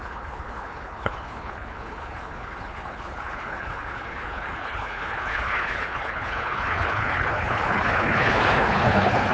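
A passing vehicle: a steady rush of noise with a low rumble underneath that slowly swells, is loudest about eight and a half seconds in, then begins to fade.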